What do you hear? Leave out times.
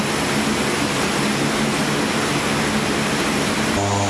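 C-130 transport's four turboprop engines and propellers running, a steady loud drone.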